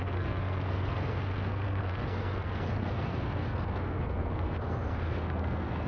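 Heavy wind rush on the microphone at highway speed, over the low, steady drone of a Suzuki Hayabusa's inline-four engine at an even cruise.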